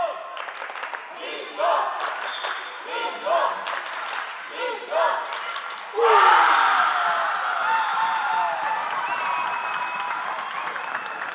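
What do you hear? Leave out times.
Floorball play echoing in a sports hall: sharp clacks of sticks and the plastic ball.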